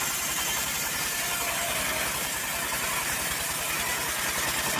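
Homemade bandsaw mill running steadily with a low rhythmic throb, its blade sawing into a teak log.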